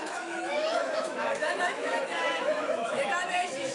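A room full of schoolchildren talking and calling out at once, many voices overlapping in a hall-like room.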